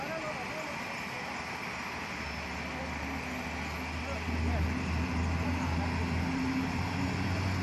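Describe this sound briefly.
AW189 helicopter running on the ground, its twin turboshaft engines whining and main rotor turning with a loud, steady rush.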